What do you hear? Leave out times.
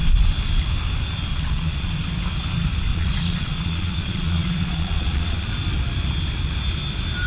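Steady high-pitched chorus of insects over a low rumble.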